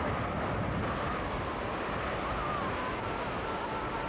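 Steady wind and sea surf with no speech, with faint wavering tones that rise and fall in pitch through the second half.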